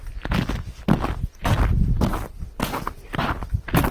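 Footsteps on frozen snow and ice, about two steps a second.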